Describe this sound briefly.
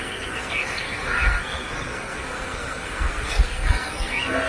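Outdoor ambience with birds calling and chirping over a steady background noise, with a few low thumps.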